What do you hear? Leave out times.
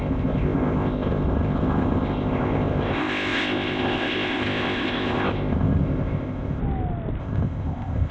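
Easystar electric RC plane in flight, heard from its onboard camera: a loud steady rush of wind over the microphone with the electric motor's whine.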